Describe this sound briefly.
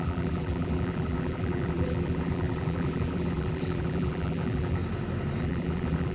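GAZelle route minibus driving, heard from inside the passenger cabin: a steady engine and road drone.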